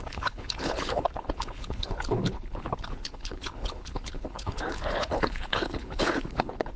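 Close-miked eating of braised beef ribs: chewing, biting and tearing the meat, with many small wet mouth clicks and smacks.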